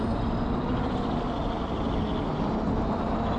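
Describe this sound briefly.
Electric scooter ridden at speed: wind rushing over the action camera's microphone, with the VSETT 11+'s dual hub motors whining and the whine gliding up and down in pitch as the speed changes.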